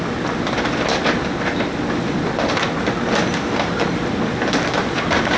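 Newsprint ad sheets rustling and crackling in scattered, irregular bursts as a cat rolls and shifts on them, busier in the second half, over a steady hiss.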